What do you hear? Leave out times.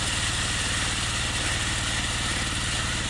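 Walk-behind mini combine harvester running steadily as it cuts and threshes rice.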